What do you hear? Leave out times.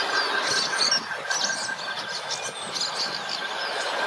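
Steady background rumble of distant traffic with a thin high whine held throughout, and faint short chirps of small birds now and then.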